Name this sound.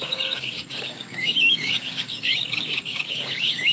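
starling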